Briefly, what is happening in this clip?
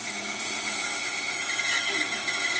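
Bandsaw running and cutting through a thick, still-green black walnut blank, rough-cutting a gun-stock outline.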